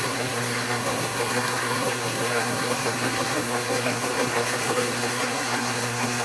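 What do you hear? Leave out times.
Metal lathe running at a steady speed, its motor and gearing giving a constant hum, while the tool is fed into a part turning in the chuck.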